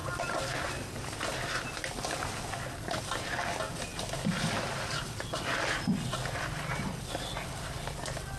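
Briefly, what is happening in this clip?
Gloved hands mixing raw shell-on shrimp with sauces and seasonings in a metal bowl.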